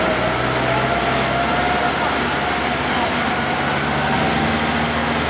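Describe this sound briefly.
Lisbon heritage tramcar running on street rails amid city traffic noise.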